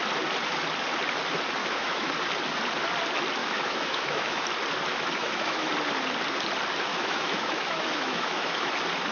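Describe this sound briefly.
Shallow rocky stream running steadily over and between boulders, a constant rushing of water.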